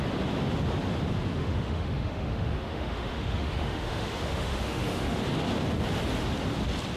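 Waves washing in a steady rush that swells a little past the middle, over a deep rumble of wind on the microphone.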